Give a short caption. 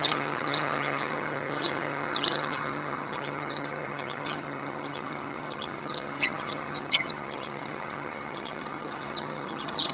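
A flock of Eurasian tree sparrows chirping in short, scattered calls while feeding on seed.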